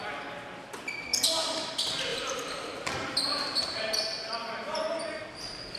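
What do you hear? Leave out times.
Basketball bouncing on a hardwood gym floor during a game, with many short sharp impacts, mixed with indistinct shouts and calls from players, all echoing in a large gym.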